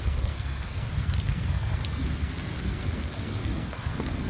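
Heavy rain falling onto a flooded concrete driveway and standing water: a steady hiss with many small drop splats, over a low rumble.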